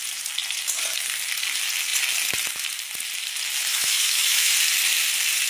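Vegetables and onions sizzling in hot mustard oil in a steel kadai while a metal spatula stirs them, knocking against the pan a few times about halfway through. The sizzle grows louder near the end.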